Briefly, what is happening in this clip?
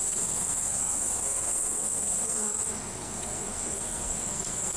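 Insect trilling in a continuous high-pitched buzz that stops and starts in long stretches.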